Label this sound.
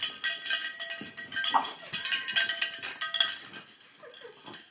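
cowbell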